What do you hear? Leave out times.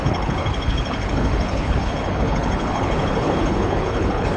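City street traffic noise: a steady rumble of engines from cars, buses and trucks.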